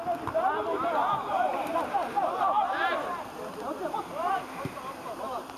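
Several players' voices calling and shouting at once across an outdoor football pitch, overlapping without a break.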